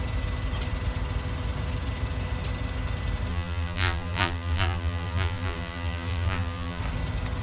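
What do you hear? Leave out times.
Ratchet chain binder being tightened on a flatbed load chain.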